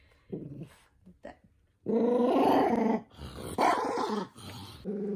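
Toy poodle growling in several long, steady growls, with a sharper, louder outburst about four seconds in. It is angry at having socks put on its paws.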